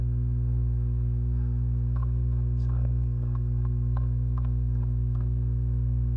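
Loud, steady electrical mains hum: a constant low buzz with its overtones, picked up in the recording. Scattered faint short clicks sound in the second half.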